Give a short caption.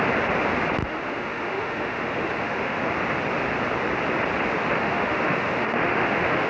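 Ham radio receiver on single sideband putting out a steady hiss of band noise with no readable signal, cut off above the voice band.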